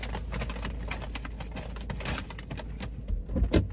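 Rustling, shuffling and small knocks as a person moves across a car's front seats, with a heavier thump a little over three seconds in.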